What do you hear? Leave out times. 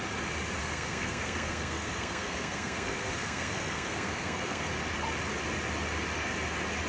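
Small twin-engine turboprop airplane on final approach and touching down, heard as a steady engine drone.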